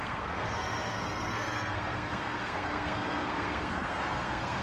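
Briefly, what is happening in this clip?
Airbus A320 airliner's jet engines on final approach: a steady rushing jet noise that grows gradually louder as the aircraft nears.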